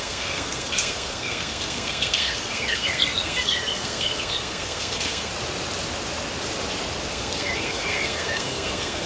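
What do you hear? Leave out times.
Small birds chirping in quick, high-pitched bursts, on and off, over a steady outdoor hiss of rain.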